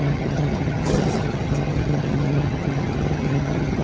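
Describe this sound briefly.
Screwdriver work on the stainless-steel panel of a Bunn commercial coffee brewer: scattered metal clicks and clinks as screws are turned out and set down.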